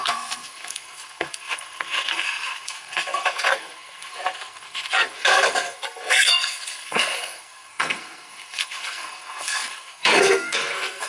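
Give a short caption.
Steel rods and weathervane parts being handled on a workbench: scattered light metal clinks, taps and scrapes.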